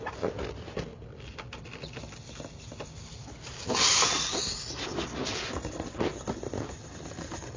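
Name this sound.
hair dryer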